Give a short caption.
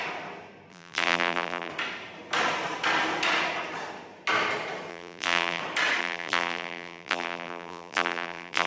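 Wing Chun wooden long pole striking the wooden arms of a dragon pole dummy.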